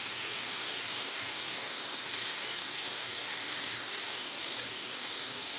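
Minced-meat keema sizzling steadily in its own oil in a wide pan, the frying stage after the water has cooked off.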